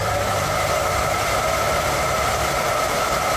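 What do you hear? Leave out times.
Anko hair dryer switched on through a smart plug.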